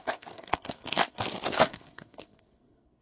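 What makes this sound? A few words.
card pack wrapper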